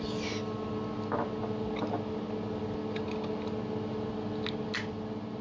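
Small clicks and a brief scrape of plastic parts being handled and fitted back into a motor circuit breaker, over a steady hum. The sharpest click comes about five seconds in.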